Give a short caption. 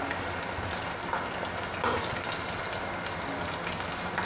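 Sliced onions frying in hot oil in a pot: a steady sizzle with scattered crackles and pops, the onions still pale early in their frying.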